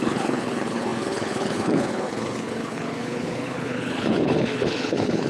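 A motorcycle engine running steadily, with louder, irregular crackling bursts from about four seconds in.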